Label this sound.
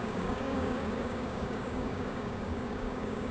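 honey bees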